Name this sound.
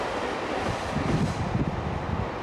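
train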